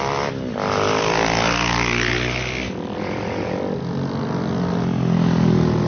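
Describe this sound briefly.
Small motorcycles riding up the road one after another past the camera, their engine notes rising and falling as each approaches and goes by.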